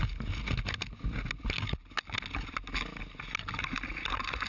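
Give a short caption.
Off-road dirt bike riding.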